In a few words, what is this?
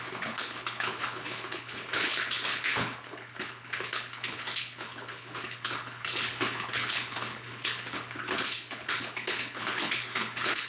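mylar bag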